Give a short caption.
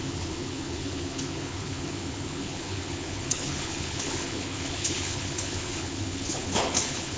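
Chicken and chopped vegetables sizzling in a metal wok as the chicken gives off its water.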